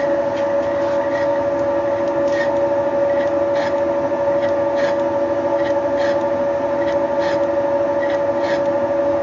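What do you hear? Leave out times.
Thiel Duplex 158 milling machine running a Wohlhaupter UPA5 facing and boring head: a steady geared whine in several pitches.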